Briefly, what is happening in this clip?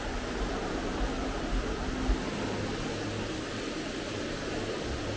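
Steady, even hiss of background noise with a low rumble underneath, with no distinct events.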